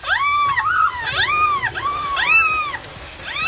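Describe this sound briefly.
A dog barking in quick runs of short barks, in several clusters.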